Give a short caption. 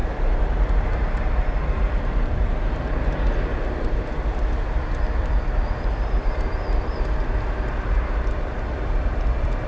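Boeing 737 airliner's jet engines at takeoff thrust.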